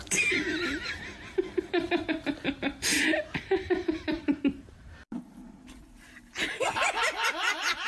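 A person laughing in quick repeated bursts of about four or five a second, then, after a short pause, another stretch of higher-pitched giggling.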